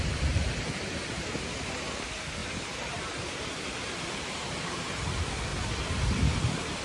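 A large public fountain's water jets splashing steadily into the basin, with two brief low rumbles, one just after the start and one about two-thirds of the way through.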